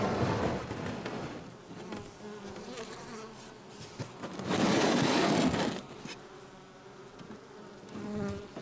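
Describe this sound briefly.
Honeybee colony inside a frameless Japanese hive, buzzing with a steady hum whose pitch wavers.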